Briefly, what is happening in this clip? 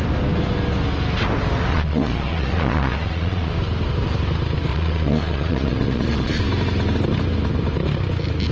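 Two-stroke single-cylinder engine of a 2024 Yamaha YZ125 dirt bike under way, revving up and down through the gears.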